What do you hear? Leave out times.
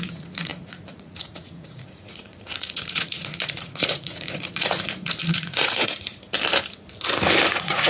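Plastic candy wrappers crinkling and tearing as sweets are handled and unwrapped close to the microphone, in bursts with short pauses between them.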